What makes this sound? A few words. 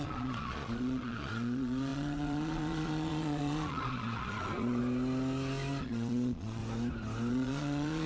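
car engine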